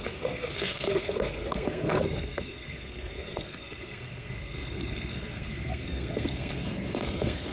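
Knocks and clicks of a cooking pan being handled and set on a portable gas stove, the sharpest about a second in, then a quieter spell with a faint high insect trill and a few more light clicks near the end.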